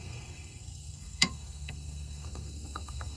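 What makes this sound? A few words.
click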